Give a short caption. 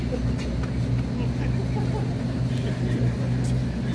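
Outdoor basketball court sound of a pickup game: players' voices calling out now and then and occasional knocks of the ball, over a steady low mechanical hum.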